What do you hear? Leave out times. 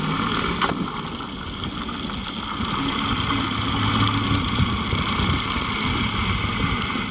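Muffled underwater sound picked up by a camera in its housing: a steady, quiet hiss with a few faint clicks.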